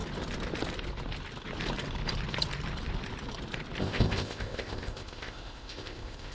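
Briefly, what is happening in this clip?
Mountain bike rolling fast down a rocky dirt trail: tyres crunching over gravel and the bike rattling and knocking over bumps, with wind rushing over the microphone.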